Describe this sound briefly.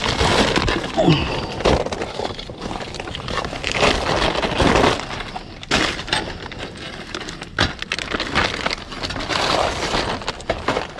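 Roof tiles clattering and clinking, with irregular sharp knocks and scraping as they are stepped on and handled.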